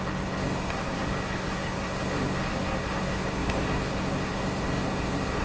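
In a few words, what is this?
mains hum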